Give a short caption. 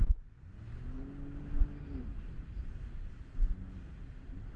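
Personal watercraft (jet ski) engine revving up and down over and over as it rides and jumps waves, with rushing water and spray, and several sharp thumps as the hull slams back onto the water.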